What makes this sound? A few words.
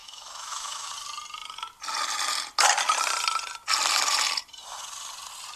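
lion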